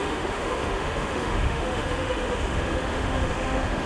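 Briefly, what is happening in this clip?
Heavy diesel earthmoving machinery running: dump truck and bulldozer engines.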